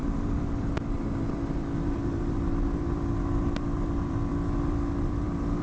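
2019 Kawasaki KLX250's fuel-injected single-cylinder four-stroke engine running steadily at highway speed, about 70 mph at around 7,200 RPM, with heavy wind rush over the microphone.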